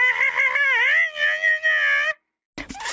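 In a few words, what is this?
scream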